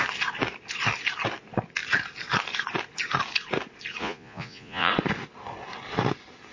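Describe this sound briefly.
Crunching bites and chewing of a large crisp puffed-rice cracker: a dense, irregular run of sharp cracks with short lulls between bites.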